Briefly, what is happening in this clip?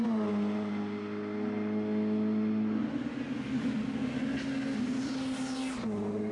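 Renault Laguna BTCC touring car's naturally aspirated 2-litre four-cylinder racing engine running at high revs.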